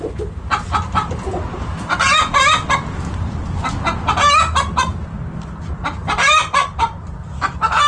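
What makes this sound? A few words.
chicken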